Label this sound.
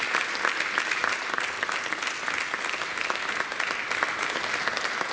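applause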